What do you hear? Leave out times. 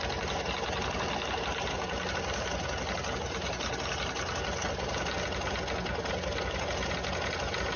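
Corven Touring 250 motorcycle engine running steadily with a fast, even mechanical clatter.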